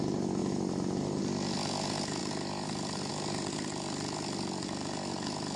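A 45 cc Chinese two-stroke chainsaw running steadily at high revs.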